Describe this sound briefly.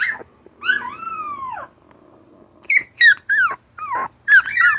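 Newborn puppies 'talking' back and forth: a steady stream of short, high-pitched whines, squeaks and yips, several sliding down in pitch.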